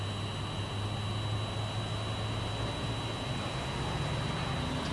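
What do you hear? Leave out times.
Gas station fuel pump dispensing gasoline: a steady hum and rush of flow with a thin high whine.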